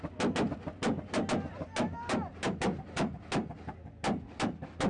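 Subaru Impreza's flat-four exhaust popping and banging as the engine is revved while the car stands still: a rapid string of sharp cracks, about three a second, with the engine note rising and falling between them.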